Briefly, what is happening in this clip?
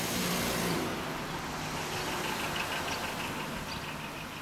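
Street traffic: engines idling and running at low speed, with vehicles passing by in several swells.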